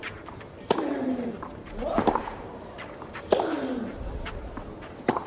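Tennis rally on a clay court: sharp racket strikes on the ball roughly every one and a half seconds, four in all. The first three each come with the hitting player's grunt, falling in pitch.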